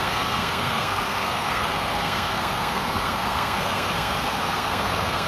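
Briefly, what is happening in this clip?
Steam locomotive 45596 Bahamas, an LMS Jubilee, letting off a loud, steady hiss of steam.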